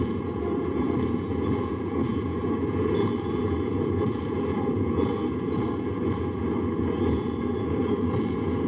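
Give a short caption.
A column of tanks driving past, their engines and tracks making a steady low rumble on an old recording.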